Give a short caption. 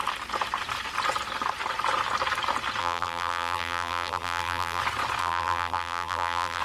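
Battered chicken pieces deep-frying in hot oil in a frying pan.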